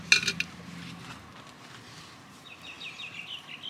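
Terracotta flowerpot knocked and clinking sharply a few times as it is handled to tip out its soil, followed by soft rustling. Small birds chirp faintly in the background near the end.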